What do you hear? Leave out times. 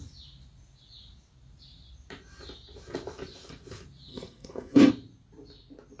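Decoupaged craft box being handled and shifted on a table: a run of small knocks and scrapes.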